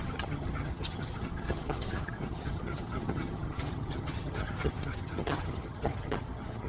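A dog digging a hole in dry dirt: irregular scratching and scraping of claws in the soil, with loose earth scattering.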